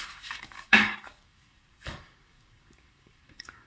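Tarot cards being gathered up and handled on a table: papery rustling and shuffling, with a sharp knock about a second in, then a few faint taps.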